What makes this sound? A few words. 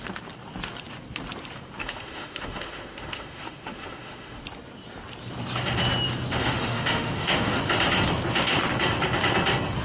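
roller coaster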